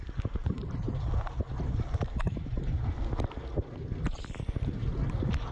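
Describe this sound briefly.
Water spray inside a running Bosch dishwasher, heard from within the wash chamber: jets from the spray arms spatter against the camera and racks in many sharp ticks over a continuous low rumble.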